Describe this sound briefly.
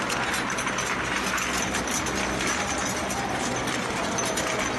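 Rotary bottle-feeding turntable running, its crowd of amber bottles jostling against each other and the stainless-steel guide rails in a steady, dense clinking rattle over the machine's running noise.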